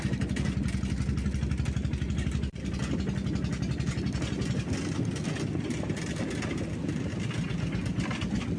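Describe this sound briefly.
Motorcycle engine of a rail trolley running steadily under way.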